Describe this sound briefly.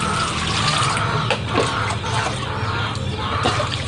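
Water scooped from a clay jar with a plastic dipper and poured, trickling and splashing, with a few sharp knocks of the dipper.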